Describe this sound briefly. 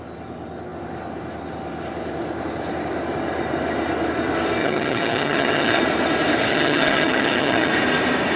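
Diesel freight train with four locomotives passing.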